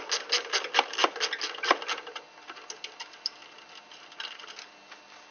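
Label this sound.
ratchet wrench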